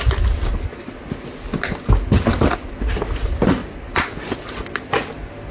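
Handling noises: a black hard-shell zippered case being lifted and turned over inside a cardboard box, giving irregular taps, knocks and scrapes, the sharpest about three and a half seconds in.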